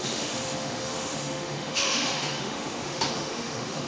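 Forging shop noise at an electric screw forging press: a steady machine hum with a faint constant tone, a burst of hiss about two seconds in, and a single sharp metallic knock a little after three seconds.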